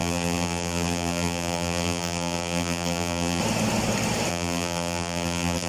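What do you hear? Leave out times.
Steady low machine hum with an even hiss behind it, unchanging throughout.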